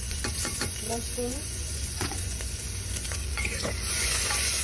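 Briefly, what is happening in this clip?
Dal bubbling in steaming water in an open aluminium pressure-cooker pot, a steady hiss, while a spoon stirs it and now and then clicks against the metal.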